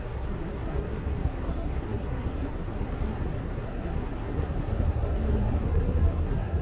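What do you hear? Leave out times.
Eicher-chassis sleeper coach cruising on the highway, heard from inside the cabin: a steady low rumble of engine and tyre noise.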